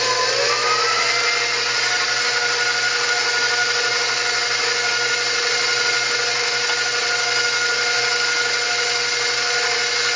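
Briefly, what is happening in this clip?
KitchenAid stand mixer's motor running steadily as its flat beater mixes batter in a stainless steel bowl.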